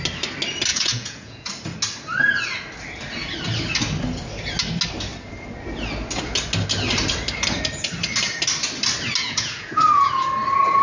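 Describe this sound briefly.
White-rumped shama fluttering and hopping about a wooden slatted cage: many sharp knocks and wing flaps throughout.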